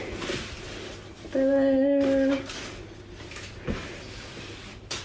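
A woman's voice humming one held note for about a second, a little past a second in, over soft rustling of the laptop's foam packaging sleeve as she handles and unwraps it, with a small click near the end.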